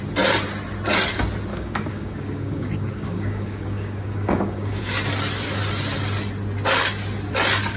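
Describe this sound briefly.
A metal spoon clinking and scraping against a large stainless-steel bowl as fries are tossed, in a run of sharp irregular clinks over a steady low hum.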